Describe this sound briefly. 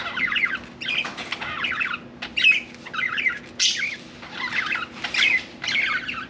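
Budgerigar chattering and warbling: a fast, unbroken run of short chirps, clicks and squeaky notes.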